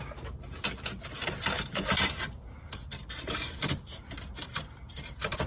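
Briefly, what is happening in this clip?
Irregular clicks, taps and rattles of plastic console trim and metal shifter parts being handled and worked into place in a 2001 Nissan Maxima's centre console.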